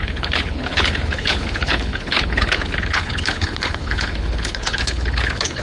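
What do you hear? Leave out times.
Water splashing and spattering at a boat's stern as a hooked fish thrashes at the surface on a hand line, a dense irregular crackle over a steady low rumble.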